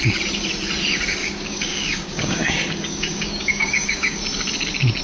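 Swiftlets chittering: many short dry twitters and rising-and-falling chirps over a continuous high hiss.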